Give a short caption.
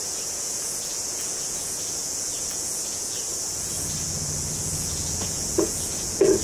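Steady high-pitched chorus of insects.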